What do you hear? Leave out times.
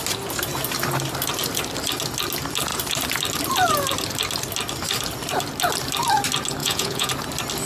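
Chihuahua drinking from a hanging water bottle, licking the ball-valve nozzle in a rapid run of small wet clicks and ticks.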